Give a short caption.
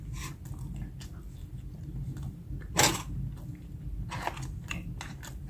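A man biting and chewing food, bread among it, with irregular small crunches and clicks over a low steady room hum.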